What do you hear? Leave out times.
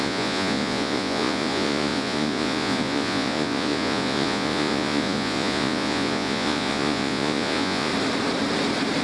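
Small boat's engine running at a steady cruising speed, a constant drone under the rush of water and wind.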